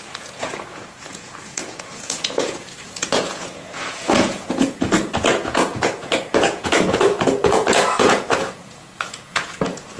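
Foamy white slime being stretched and squeezed by hand, giving a run of sticky pops and crackles that come thickest from about four to eight seconds in.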